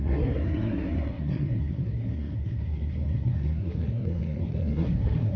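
Vehicle engine running at low, crawling speed off-road: a steady low rumble, with a steadier higher engine tone joining about four seconds in and dropping out just after five seconds.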